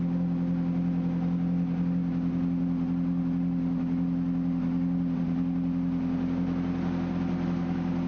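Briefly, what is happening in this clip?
Ferrari 458 Challenge's 4.5-litre V8 idling steadily at a constant pitch.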